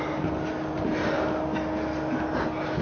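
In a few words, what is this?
room tone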